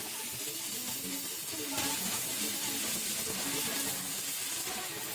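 Gas welding torch flame hissing steadily as it heats and welds an aluminium motorcycle crankcase, with filler rod fed in; the hiss grows louder and brighter about one and a half seconds in.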